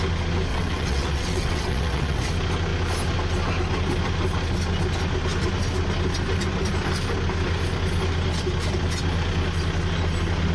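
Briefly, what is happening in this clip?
A tractor's diesel engine running steadily with an even, low drone, heard from the driver's seat right beside its upright exhaust.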